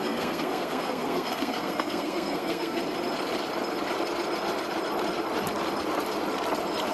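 Steel wheels of a small human-powered rail cart rolling along the track, a steady rolling noise of wheel on rail.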